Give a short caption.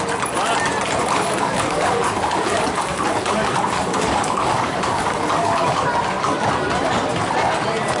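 Hooves of a group of ridden Camargue horses clip-clopping at a walk on a paved street, many hoofbeats overlapping throughout. People are talking around them.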